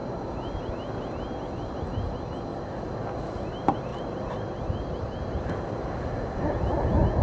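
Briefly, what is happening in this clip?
ChME3 diesel shunting locomotive running at low speed as it approaches, a low rumble underneath.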